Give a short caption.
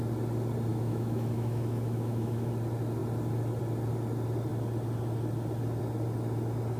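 Cabin noise of a Beechcraft 1900D on approach: its Pratt & Whitney PT6A-67D turboprop and propeller run with a loud, steady low drone, heard from the seat beside the engine.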